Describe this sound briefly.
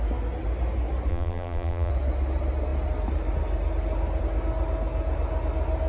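Leslie RS5T five-chime air horn sounding long held blasts, edited in over the deep rumble of a departing V/Line N class diesel locomotive.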